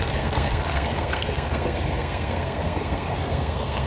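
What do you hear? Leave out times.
Steady outdoor rushing noise, heaviest in the low end.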